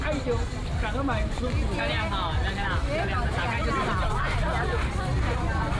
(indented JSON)
{
  "title": "Xinyuan St., East Dist., Hsinchu City - Outdoor traditional market",
  "date": "2017-08-26 09:21:00",
  "description": "in the traditional market, vendors peddling, Outdoor traditional market, Binaural recordings, Sony PCM D100+ Soundman OKM II",
  "latitude": "24.80",
  "longitude": "120.99",
  "altitude": "43",
  "timezone": "Asia/Taipei"
}